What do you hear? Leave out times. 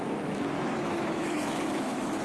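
Several race trucks' engines running hard around an oval, passing one after another, each pass sliding down in pitch as it goes by.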